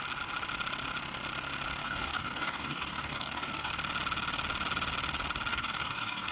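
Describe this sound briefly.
Motorcycle engine running while riding, heard from the bike with wind and road noise.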